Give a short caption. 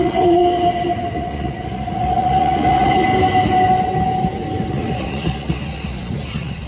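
Gatwick Express Class 387 electric multiple unit pulling slowly away along the platform, its traction motor whine rising steadily in pitch as it gathers speed over the wheel and rail rumble.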